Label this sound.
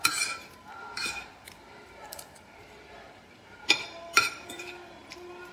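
cutlery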